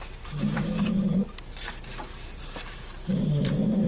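A pet dog breathing heavily, two long, low breaths about two and a half seconds apart. Soft paper clicks come from notebook pages being turned.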